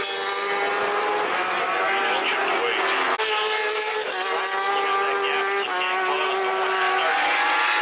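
Superbike racing motorcycles at high revs passing through a fast section, several engine notes overlapping and sliding in pitch as they go by, with a brief break about three seconds in.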